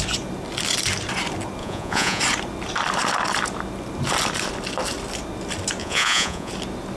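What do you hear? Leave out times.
Crisp lettuce and salad leaves rustling and crunching as they are tipped and pushed with chopsticks from a takeout tray into a ceramic bowl, with light clicks of the chopsticks and tray against the dish.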